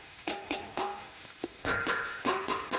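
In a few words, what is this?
stirring pan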